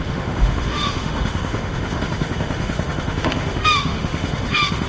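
Gulls calling: short, arched squawks repeated a few times over a steady low background of harbour ambience, with a brief low thump at the very start.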